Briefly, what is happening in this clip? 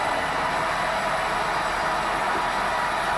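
Large sawmill band saw running steadily as a meranti log on the carriage is sawn, giving a constant mechanical hum and hiss with no break.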